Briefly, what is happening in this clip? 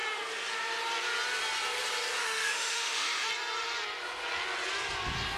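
A pack of winged sprint cars racing on a dirt oval at speed.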